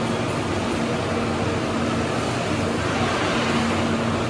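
Steady machinery noise: a constant rushing drone with a low hum that fades in and out every second or so.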